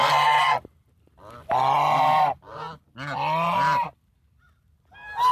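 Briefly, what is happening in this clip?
African geese honking loudly and repeatedly.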